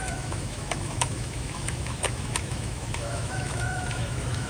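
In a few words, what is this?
chicken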